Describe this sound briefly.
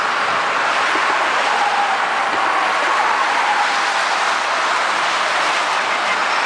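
Steady traffic noise of a highway convoy of tow trucks, pickups and cars passing at speed: the rush of tyres on pavement mixed with engines. Faint wavering whines come and go over it.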